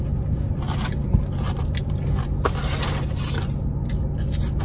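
Close-up chewing of crispy french fries: a run of short crunches, one every half second or so, over a steady low hum.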